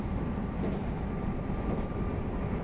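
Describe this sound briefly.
Running sound of an Abukuma Express 8100-series AC electric train with thyristor phase control, heard inside the car: continuous wheel-on-rail noise with rail-joint clicks under a steady traction-motor hum and whine.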